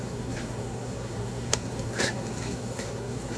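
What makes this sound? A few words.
puppy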